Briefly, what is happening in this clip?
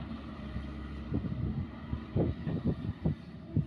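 Caterpillar hydraulic excavator's diesel engine running with a steady hum under working load as the machine swings, dumps a bucket of earth into a dump truck and digs again.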